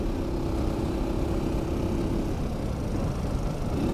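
Motorcycle engine running steadily while riding, with heavy wind rumble on the microphone. The engine note fades about halfway through and rises back up near the end.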